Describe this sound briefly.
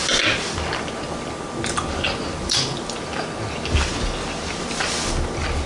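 Close-miked chewing and lip-smacking on soft turkey wing meat and mashed potatoes, with irregular short wet smacks and the odd click of a fork against the platter.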